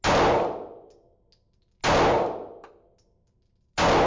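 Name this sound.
pistol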